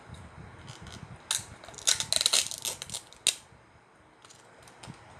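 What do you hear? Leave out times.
Small plastic pudding cup and its peel-off lid crackling and clicking as they are handled, in two bursts.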